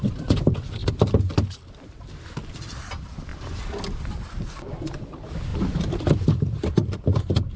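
Rapid, irregular knocking and thumping in two spells of about two seconds each, with a quieter stretch between.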